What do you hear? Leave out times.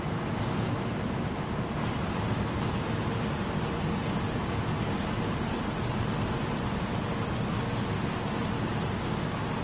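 The ferry Katsuragi's engines and propeller wash churning the water alongside as she berths: a loud, steady rush of noise with a faint steady hum underneath.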